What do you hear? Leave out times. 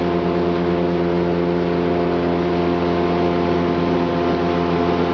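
Small outboard motor running steadily at planing speed, one unchanging pitch, with a constant hiss of water and wind.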